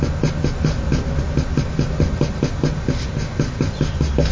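Coloured pencil flicking rapid short strokes across paper, about six a second, as fine fur lines are drawn. The strokes stop shortly before the end.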